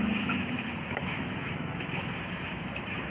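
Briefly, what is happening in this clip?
A steel ladle scraping and stirring noodles around a large metal wok, with a few sharper knocks of the ladle on the wok, over a steady roar of background noise.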